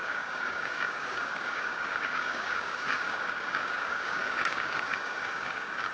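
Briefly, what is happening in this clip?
Road bike coasting fast downhill: steady rush of wind and tyres on asphalt, with a handful of sharp knocks as the bike jolts over bumps in the road.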